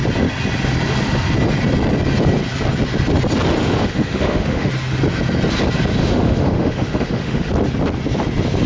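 A BNSF freight train rolling past with steady rail and wheel noise and a low hum, and wind buffeting the microphone.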